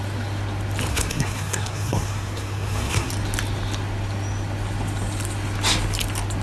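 Chinese water dragon eating calci worms from a plastic tub: scattered small, sharp clicks and taps as it snaps up worms and chews, the sharpest about two and a half seconds in, over a steady low hum.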